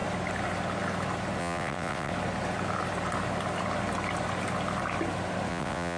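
Hot water poured in a steady stream from a glass coffee carafe into a plastic bowl around metal votive molds, to loosen wax candles stuck in the molds.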